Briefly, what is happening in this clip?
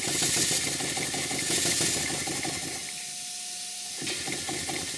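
A 3-inch scale Garrett compound traction engine running on compressed air from an airline, with a steady hiss of air.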